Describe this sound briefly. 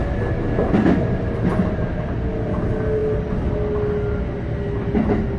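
Keikyu 600 series train running, heard inside the car.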